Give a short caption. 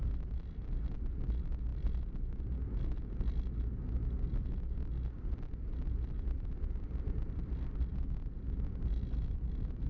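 Car driving along a narrow road.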